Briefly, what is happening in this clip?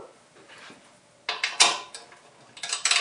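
Metal hand tools clinking and clattering in short bursts as a ratchet and socket are handled and set on a bolt.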